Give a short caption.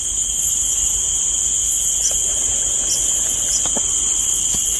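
Bornean rainforest insect chorus: a steady, high-pitched drone in several layered bands, with faint scattered clicks and rustles beneath it.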